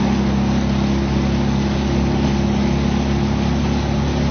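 Boat outboard motor running steadily at cruising speed, its engine note constant over a steady hiss of wind and water.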